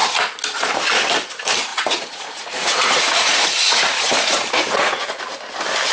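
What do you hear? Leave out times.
A small accessory box being opened and its contents rummaged through: irregular rustling and crinkling of packaging with light clicks and clatters of small hardware.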